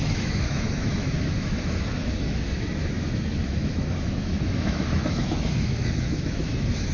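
Double-stack intermodal freight train rolling past at close range: a steady loud noise of steel wheels on the rails and the well cars going by.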